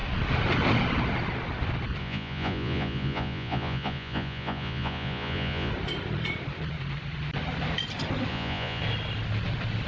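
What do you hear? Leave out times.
Short knocks and bright metallic clinks as a large square wooden blank is handled and fixed on a big wood lathe, over a steady low machine hum.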